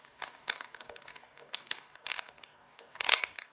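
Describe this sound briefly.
Small plastic bags crinkling and crackling as they are handled, in dense irregular bursts.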